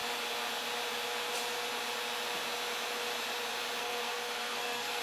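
Home-built 10 kW resonant-lock induction heater running steadily under load, heating an iron billet past 2100°F: an even whirring hum with a faint steady tone.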